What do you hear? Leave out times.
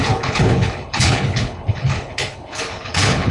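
A string of irregular metallic knocks, clunks and bangs from hand tools being handled and struck, around a stuck motorcycle rear axle bolt.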